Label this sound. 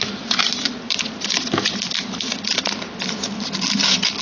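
card pack wrapper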